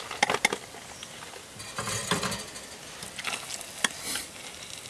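Eating utensil clinking and scraping against a bowl during a meal, in a few scattered light clicks.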